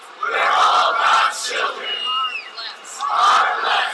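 A crowd shouting a spoken line together, twice, echoing a leader's words line by line as a human microphone.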